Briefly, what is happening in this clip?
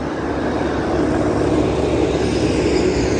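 Gusty wind rumbling on the microphone.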